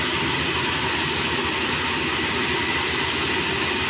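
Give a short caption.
Sawmill band saw running steadily as merbau timber is fed through it, a constant loud mechanical noise.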